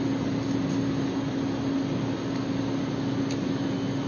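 Steady mechanical hum: an even hiss with one constant low droning tone.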